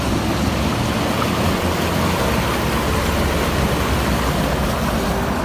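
Steady rushing of a swollen, muddy river in flood, its fast turbulent water giving an even, unbroken noise.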